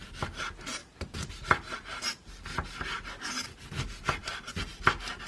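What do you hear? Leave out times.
Kitchen food-prep sounds: a plastic bag of frozen tofu tenders rustling, and the tenders set down on a wire air-fryer tray with many small clicks and knocks.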